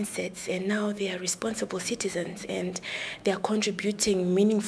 floor Pioneer House, Bulawayo, Zimbabwe - inside Radio Dialogue Studios
Rosie Ndebele, the station's youths coordinator talks about her work with young people, and the important role women play in society…